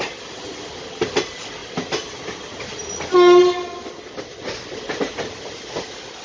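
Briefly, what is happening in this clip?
Passenger train running, heard from an open coach door: a steady rumble with wheels clicking irregularly over rail joints.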